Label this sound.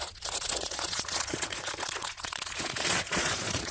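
plastic bag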